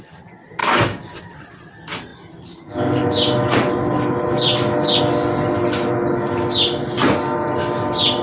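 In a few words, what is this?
shovel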